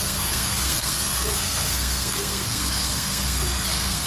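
Kimchi fried rice sizzling in a hot wok as it is stir-fried with a silicone spatula: a steady, even hiss, with a steady low hum underneath.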